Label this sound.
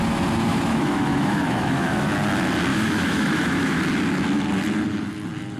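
motorcycle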